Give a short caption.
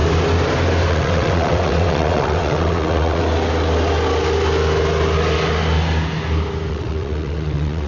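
Stadler diesel railcar crossing a level crossing: a steady low engine hum.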